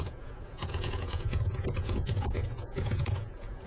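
Computer keyboard typing: an uneven run of key clicks.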